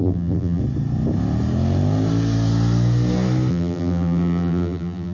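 Aprilia Tuono 1000R's V-twin engine accelerating hard as the motorcycle comes up the road, its pitch rising and then holding high. About five seconds in the pitch and loudness drop suddenly as it passes by.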